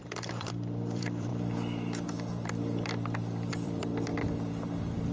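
An engine running steadily at an even pitch, with a few light clicks and knocks over it.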